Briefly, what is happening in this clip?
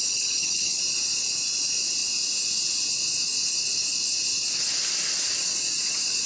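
Steady, high-pitched night insect chorus, crickets trilling without a break, with a few faint clicks here and there.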